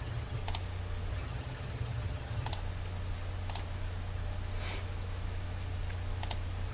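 Computer mouse button clicks, about six sharp single clicks at uneven intervals, over a steady low hum.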